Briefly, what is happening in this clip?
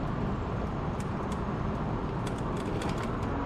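Wind and road noise while riding a fat-tire e-bike along a road.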